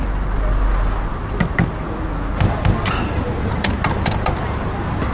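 Cash machine keypad buttons being pressed: about eight short clicks over three seconds, in pairs and then a quicker run of four. A low rumble in the first second.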